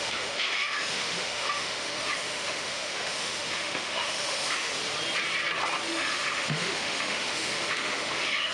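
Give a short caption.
Onions, green chillies and ginger-garlic paste sizzling steadily in hot oil while being stirred in the pan, with a few faint scrapes. The stirring keeps the mixture from sticking to the bottom.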